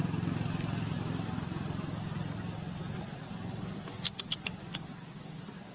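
A motor vehicle's engine running nearby, a low steady hum that slowly fades. About three and a half seconds in, a quick run of four or five sharp clicks.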